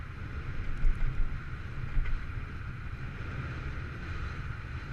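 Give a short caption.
Riding noise of an e-bike on wet pavement: wind rumbling on the microphone under a steady hiss.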